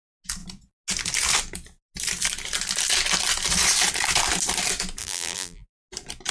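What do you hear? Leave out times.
Foil trading-card pack wrappers being torn open and crinkled by hand, in bursts of crackling with short pauses between.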